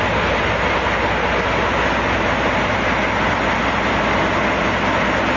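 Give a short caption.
JNR DE10 diesel-hydraulic locomotive idling, its V12 diesel engine running loud and steady.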